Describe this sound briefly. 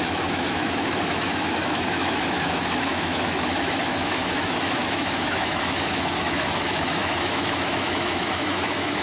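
Rice combine harvester (Yamah DC105 Plus) running steadily while it cuts rice, a constant engine drone with mechanical noise over it.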